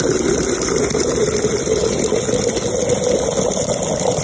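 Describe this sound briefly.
Water from a yard hydrant gushing into a watering can, the pitch of the filling slowly rising as the can fills.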